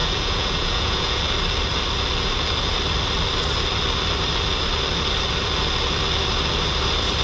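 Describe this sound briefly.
Semi truck's diesel engine and road noise heard from inside the cab while cruising on the highway: a steady low drone with a hum of tyres and wind.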